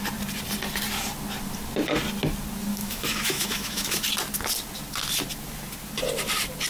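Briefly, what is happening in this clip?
Cardboard box set and its contents being handled on a wooden table: stiff card sleeves, booklets and box parts slid, lifted and set down, with scattered knocks and paper rustling.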